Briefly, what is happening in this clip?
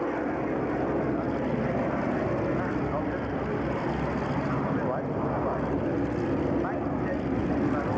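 Boeing Stearman biplanes' radial engines and propellers running as the aircraft taxi.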